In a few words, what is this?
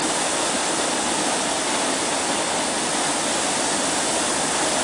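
rushing water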